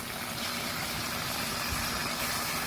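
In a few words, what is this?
frying food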